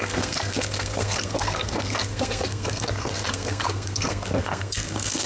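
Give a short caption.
A person biting and chewing cooked octopus tentacles in thick spicy sauce.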